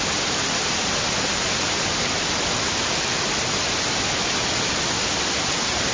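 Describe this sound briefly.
Steady hiss of static-like white noise, even and unchanging, with no other sound standing out.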